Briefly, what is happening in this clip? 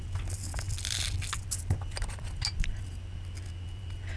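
Small craft supplies being handled: scattered light clicks and taps.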